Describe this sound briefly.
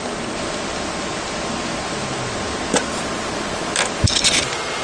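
Wire stripper clicking and snipping on thin insulated wires: scattered sharp snaps.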